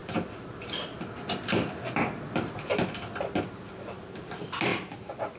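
Small metallic clicks and taps as snap ring pliers grip and spread a steel snap ring and knock against the table, irregular, with the sharpest click about four and a half seconds in.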